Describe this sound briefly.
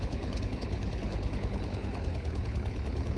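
Diesel tractor engines running hard under load, as in a tractor tug-of-war.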